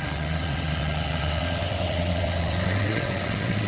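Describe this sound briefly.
Adelaide Metro 3000-class diesel railcar engines running under power as the two-car train pulls along the platform and passes close, getting steadily louder.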